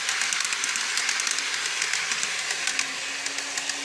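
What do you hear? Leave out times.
Model trains rolling on layout track: a fast stream of clicks from the wheels going over rail joints, with a low motor hum that shifts in pitch now and then.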